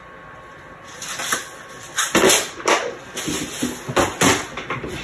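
Hands rummaging through small jewelry-making parts for another small metal jump ring: a run of irregular sharp clicks and light rustling that starts about a second in.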